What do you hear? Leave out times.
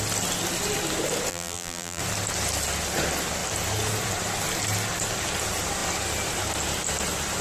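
Raw potato sticks frying in hot oil on their first fry.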